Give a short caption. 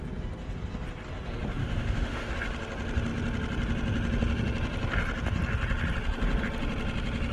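Boat motor running steadily at low speed.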